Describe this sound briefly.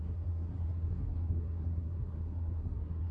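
Car engine and tyre noise heard from inside the cabin while driving steadily, a low even hum.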